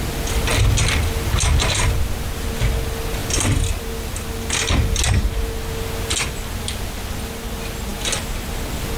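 Irregular clicks and knocks of an aluminium-framed solar panel and its mounting hardware being handled and set onto roof-rack crossbars, over a steady low rumble.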